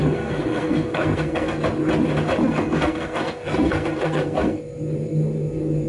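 Front-loading washing machine tumbling a wet load of towels in water: a steady motor hum with the laundry sloshing and knocking as the drum turns. About three-quarters through the tumbling stops and it goes quieter, and a short low thud comes near the end.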